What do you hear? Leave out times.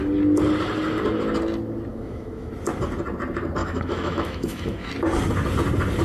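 A metal coin scratching the coating off a paper scratch-off lottery ticket in irregular, repeated short strokes.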